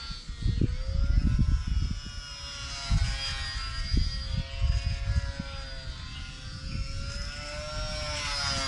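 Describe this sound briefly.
Buzz of a HobbyZone UMX Sport Cub S micro RC plane's small geared electric motor and propeller, rising and falling in pitch throughout.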